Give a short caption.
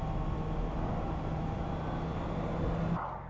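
Honda CB650F inline-four engine running steadily at road speed under a loud rush of wind.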